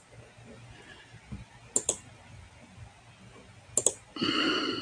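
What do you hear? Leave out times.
Computer mouse clicks.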